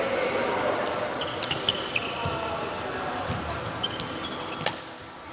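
Badminton rally: sharp racket hits on the shuttlecock, the loudest about one and a half seconds in and again about four and a half seconds in. Court shoes squeak briefly on the floor between shots.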